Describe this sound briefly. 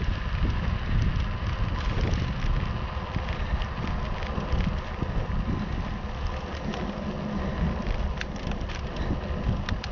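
Wind buffeting the microphone of a bicycle-mounted camera while riding, over bicycle tyres rolling on rough tarmac.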